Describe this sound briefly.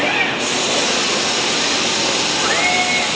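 Steady industrial noise from a cell of robot arms on a car-body line.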